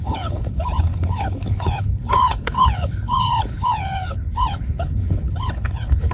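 Seven-week-old basset hound puppy whimpering: a run of short high whines, about two a second, each rising then falling in pitch.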